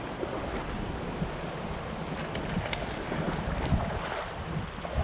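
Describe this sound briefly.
Steady rush of river water, with gusts of wind rumbling on the microphone now and then and small splashy ticks throughout.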